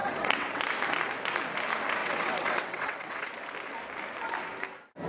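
Audience applauding, a dense patter of many hands clapping, which cuts off suddenly near the end.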